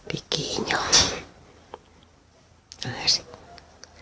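A person whispering softly: two short whispered phrases, one about half a second in and one about three seconds in, with a few faint clicks.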